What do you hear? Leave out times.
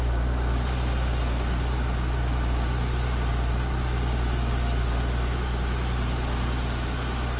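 Semi truck's diesel engine running steadily at low speed, heard from inside the cab.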